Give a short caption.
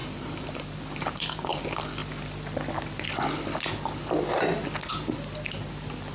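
Close-miked chewing of a piece of kabab-crust pizza.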